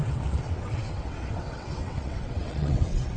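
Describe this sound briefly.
Steam-hauled heritage passenger train running, heard from an open carriage window: a steady rumble of the coaches' wheels on the track.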